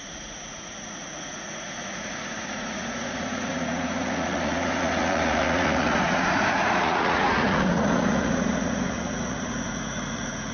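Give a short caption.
A motor vehicle on the road passing close by.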